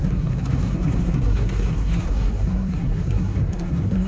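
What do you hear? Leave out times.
Steady engine and tyre rumble inside the cabin of a four-wheel-drive vehicle driving on a snow-covered road.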